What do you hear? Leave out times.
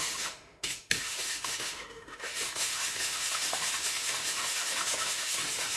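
Wire whisk beating egg yolks, sugar and cream cheese by hand in a mixing bowl: fast, steady strokes of the wires scraping and tapping against the bowl, with a few short pauses.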